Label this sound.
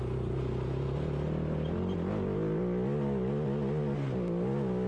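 car engine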